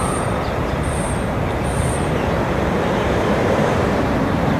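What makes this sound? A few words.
train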